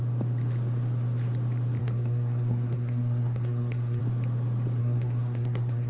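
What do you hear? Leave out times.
Scattered light clicks and taps of people writing, over a steady low electrical hum.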